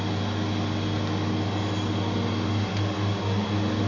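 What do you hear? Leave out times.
Induction cooktop humming steadily with a faint high whine while it heats a pot of water.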